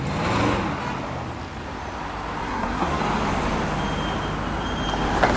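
A car driving along in street traffic, its engine swelling as it passes about half a second in, then steady traffic noise, with a short knock near the end.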